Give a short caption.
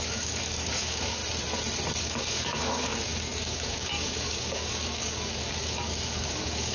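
Sliced red onion and garlic sizzling in hot oil in a nonstick pot, stirred with a wooden spoon.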